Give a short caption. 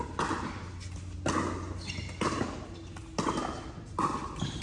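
Pickleball paddles hitting the plastic ball back and forth in a rally.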